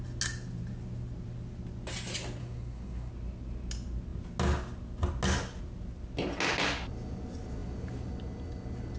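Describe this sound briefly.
Hard 3D-printed plastic lens parts clicking and knocking as they are handled and fitted together: a scattered, irregular series of short sharp clacks over a faint low hum.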